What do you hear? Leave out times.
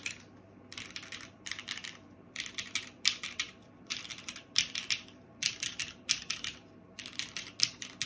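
Mechanical keyboard with Cherry MX Black linear switches on an aluminium plate, top-mounted, with GMK keycaps, clacking under the fingers.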